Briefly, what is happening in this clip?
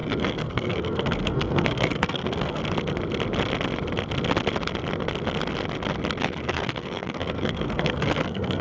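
Wind buffeting the microphone of a camera riding on a bicycle at speed: a steady, loud rushing noise with constant fine flutter, typical of a fast mountain descent.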